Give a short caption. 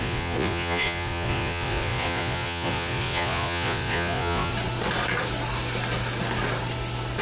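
Mushroom masala sizzling gently in a small saucepan as a wooden spatula stirs it, with scattered knocks and scrapes of the spatula against the pan.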